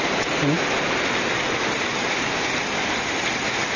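Heavy rain falling, a loud, steady, even hiss.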